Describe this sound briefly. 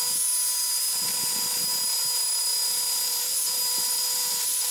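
Cordless drill running steadily, spinning a small wire wheel brush that scrubs rust off an old steel vernier caliper: a steady motor whine over a loud hiss of bristles on metal.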